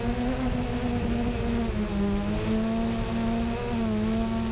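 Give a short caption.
3DR Solo quadcopter's motors and propellers running in flight: a steady buzzing hum whose pitch dips and rises back several times as the drone maneuvers, over a low rumble.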